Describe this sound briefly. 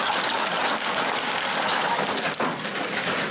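Heavy hail and rain pelting down: a loud, dense hiss shot through with countless sharp ticks of hailstones striking.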